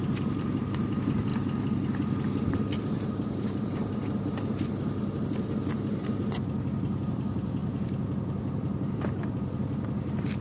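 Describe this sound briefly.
A steady low rumble with a constant hum, and faint clicks here and there.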